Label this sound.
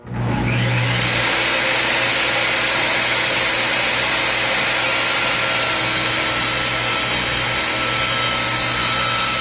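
table saw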